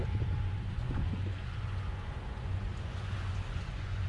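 Steady low drone of a sailboat's engine running as it motors through calm water, with wind noise on the microphone.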